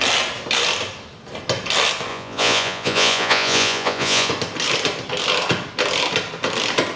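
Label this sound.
ratchet wrench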